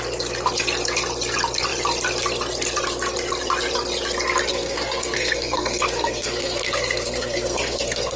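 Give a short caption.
Water splashing and trickling into a goldfish tub pond, with many small irregular drips, over a steady low hum.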